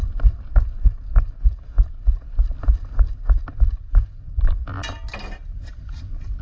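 Footsteps on tarmac with gear jostling, about three to four thumps a second, and small clicks throughout. A short burst of voice comes about four and a half seconds in.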